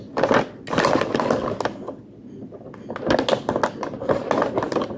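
Handling noise: irregular clicks and light rustles, in two clusters, as the bare speaker driver is touched and an infrared thermometer is brought up to it.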